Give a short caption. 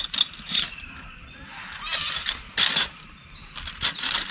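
Tubes and joints of a folding metal camp frame clinking, rattling and clicking as they are handled and fitted together, in irregular bursts of sharp knocks with short pauses between them.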